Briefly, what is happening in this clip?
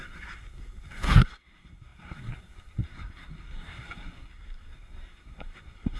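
Handling noise on an action camera's own microphone as it is set up: rustling and soft knocks.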